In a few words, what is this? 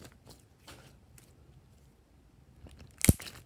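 piping bag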